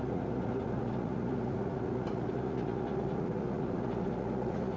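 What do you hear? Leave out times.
Diesel engine of a KiHa 110-series railcar, heard from inside the car, accelerating as the train pulls away from a station.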